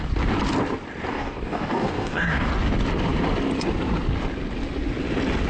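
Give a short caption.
Full-suspension mountain bike descending rough dirt singletrack: tyres crunching over dirt and rocks and the bike rattling over bumps in many short jolts, with wind rushing steadily on the microphone.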